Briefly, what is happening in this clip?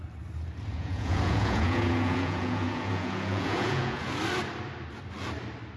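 Monster truck engine revving hard while climbing onto and wheelieing over crushed cars.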